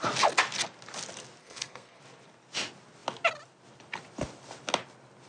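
Close-up eating sounds of spicy chicken feet being chewed and sucked off the bone: scattered short lip smacks, slurps and small clicks, with a couple of brief squeaky mouth noises.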